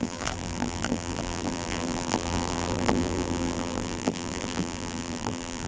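Long screwdriver turning out screws from the plastic back cover of a Sony LED TV: a run of small, irregular clicks and ticks as the bit works in the screw heads.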